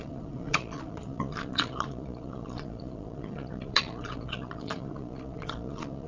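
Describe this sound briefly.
A person chewing a mouthful of barbecue chicken wing, quietly, with scattered small clicks and crunches.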